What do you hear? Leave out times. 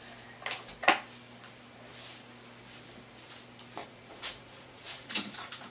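Scattered clicks, taps and light knocks of small objects being handled.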